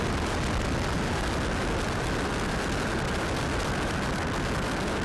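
Loud, steady wind rush and road noise from a moving car, picked up by a microphone held out of the open side window, with wind buffeting the microphone.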